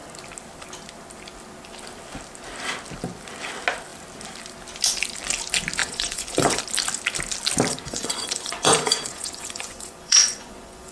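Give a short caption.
Spoon stirring thick kimchi pancake batter in a glass mixing bowl, with irregular clinks and knocks against the bowl.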